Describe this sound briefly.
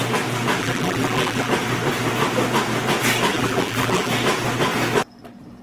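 Motorised treadmill running with a cat walking on its moving belt: a steady rolling whirr with a rhythmic low rumble from the belt and motor.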